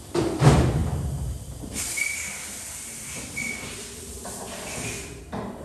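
Hissing rush of water being sprayed and pushed across a mud-covered floor during flood cleanup. It surges in about half a second in and again at about two seconds, with a few knocks.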